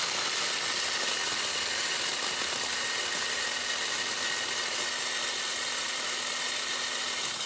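Electric mini food chopper running steadily, its spinning blades chopping fresh chillies and garlic cloves. It starts suddenly and begins to wind down near the end.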